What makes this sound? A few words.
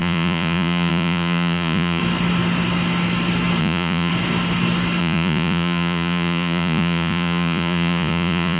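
machine hum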